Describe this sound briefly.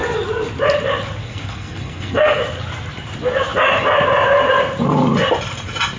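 Dogs whining and yelping in several drawn-out, high calls.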